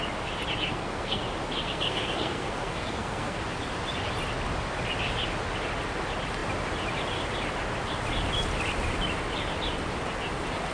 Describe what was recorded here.
Stream flow sound, Birds singing, Zoom H2n MS+XY